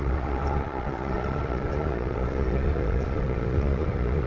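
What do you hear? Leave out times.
Low rumble of an unseen light-rail train in the station tunnel.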